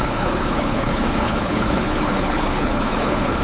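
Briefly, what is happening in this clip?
Mercedes-Benz Citaro G articulated bus driving at a steady speed, heard from inside the passenger cabin: an even engine drone with road and running noise, without a change in pace.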